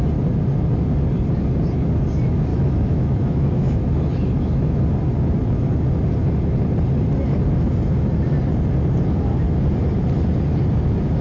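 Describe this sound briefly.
Jet airliner cabin noise: a loud, steady low roar of the engines and rushing air, unchanging throughout.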